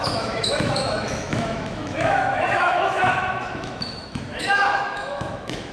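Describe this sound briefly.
Voices of players and spectators calling out during a basketball game in a large gym hall, mixed with a basketball bouncing on the court floor.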